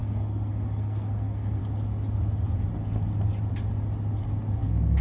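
Steady low hum, with a few faint soft clicks of homemade slime being squeezed and kneaded by hand.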